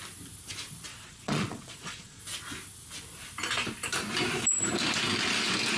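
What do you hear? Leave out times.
Workshop tool noise.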